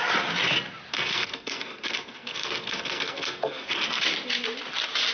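Manual office typewriter typed in quick, irregular runs of keystroke clicks.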